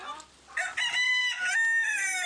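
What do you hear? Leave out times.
A flock of chickens clucking continuously.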